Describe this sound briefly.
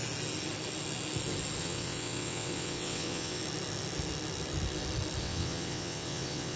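Tattoo machine running steadily: a constant hum with hiss throughout.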